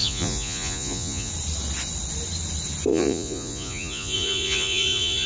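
A single sharp chop about halfway through as a knife strikes a pumpkin vine stem, over the steady chirring of insects. A faint held call with a few short calls is heard near the end.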